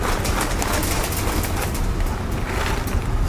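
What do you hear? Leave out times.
Dry dog kibble poured from a packet, the pieces clattering and ticking as they scatter on a stainless-steel surface, over a steady low rumble of street traffic.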